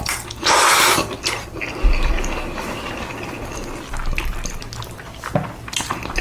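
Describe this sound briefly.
A person eating spicy cold buckwheat noodles and napa cabbage kimchi close to the microphone.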